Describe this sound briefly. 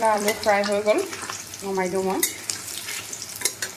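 A spoon stirring and clinking in a stainless steel bowl, mixing dry ground spices, with kitchen clatter.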